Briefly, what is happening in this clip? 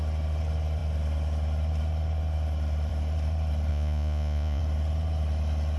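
Kubota mini excavator's diesel engine running steadily as a deep, even drone while its tracks and swing hydraulics work to drag it out of the mud it is stuck in.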